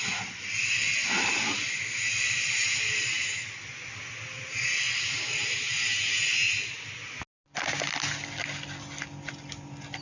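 A faint steady hiss with slow swells. After a sudden cut about 7 seconds in, a brief burst of loud crinkly crackling, then soft scattered ticks over a low hum as potting mix is tipped from a small plastic bag into a fibre seedling pot.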